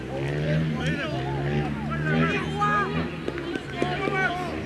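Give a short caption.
Several voices calling and shouting over one another, from players and people on the sideline during a rugby league game.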